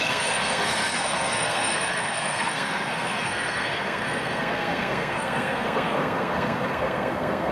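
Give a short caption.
Freight train cars rolling past close by, steel wheels clacking and rumbling over the rails.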